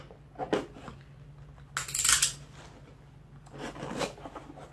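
Box cutter slicing through packing tape on a cardboard carton: a few faint clicks, then a louder half-second rasp about two seconds in. Soft rustling of cardboard follows near the end as the carton is opened by hand.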